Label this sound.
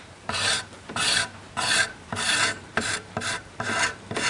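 hacksaw blade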